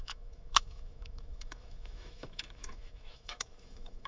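Scattered light clicks and taps of 5.56 cartridges being loaded into a rifle magazine, with a quick cluster of clicks near the end as the AR-15-style rifle is handled.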